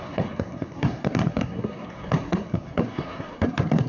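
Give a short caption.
Aerial firework shells bursting overhead in a rapid barrage.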